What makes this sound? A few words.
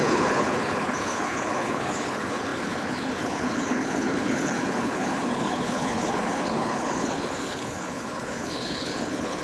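traffic rumble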